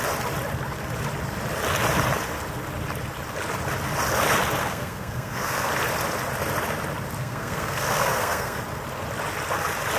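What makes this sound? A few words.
waves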